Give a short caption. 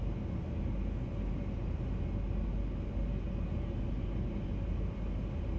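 Steady low rumble of a VIRM double-deck intercity electric train running on the track, heard from inside the driver's cab.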